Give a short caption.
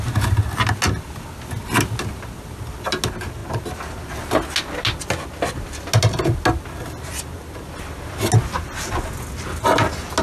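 Scattered light taps, knocks and rustles on wood, spread irregularly.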